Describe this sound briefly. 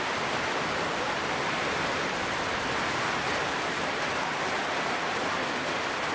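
Rain falling steadily, an even hiss with no single drops or changes standing out.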